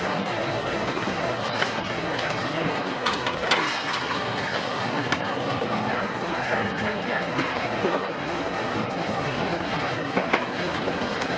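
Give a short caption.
Liebherr R 974 and Hitachi 870 high-reach demolition excavators running steadily while breaking up a concrete high-rise, with a continuous crackle and rattle of falling concrete debris and frequent sharp knocks and cracks.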